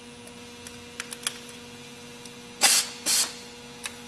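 Steady electrical hum with a few faint clicks as the drill and microstop countersink are handled, then two short hissing bursts about three seconds in.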